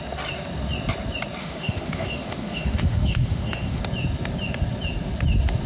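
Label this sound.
insect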